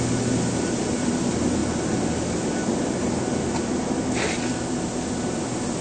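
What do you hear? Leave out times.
Steady drone of steel fabrication shop machinery, with a low hum and a high hiss.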